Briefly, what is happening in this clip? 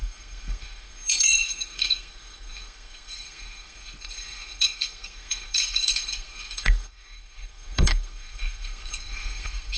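Metal climbing gear clinking and rattling in a string of small clicks.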